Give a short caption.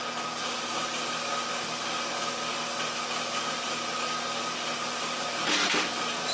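Treadmill DC motor running steadily, turning a wheel on its shaft with a steady hum and whine.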